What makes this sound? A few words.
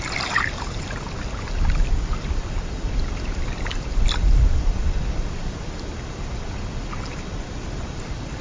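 ocean surf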